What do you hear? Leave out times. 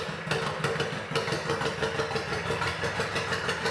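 Honda Shadow Spirit 1100's V-twin engine running at a steady idle, with an even, fast-pulsing exhaust note.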